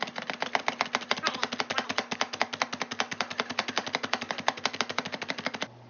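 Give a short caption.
Manual plunger food chopper pumped rapidly to chop nuts.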